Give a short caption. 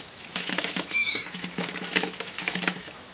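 Texas clearbody crested budgerigars scrabbling and fluttering in a paper-lined wooden box, giving dense stretches of scratchy patter, with four short chirps.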